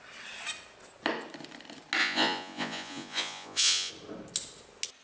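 Hands handling tools and small hard objects on a wooden board: a soft scraping rub, then a run of sharp clicks and knocks with short ringing, the loudest about four seconds in.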